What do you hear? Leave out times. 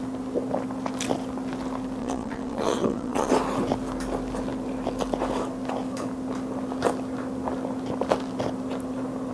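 Close-miked eating: wet chewing and sharp crunchy bites, including crisp bites into a raw red onion.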